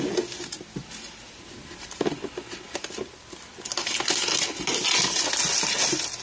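Clear plastic shrink wrap being torn and peeled off a cardboard game box: a few light taps and scrapes of handling at first, then a dense crinkling of the film from about three and a half seconds in.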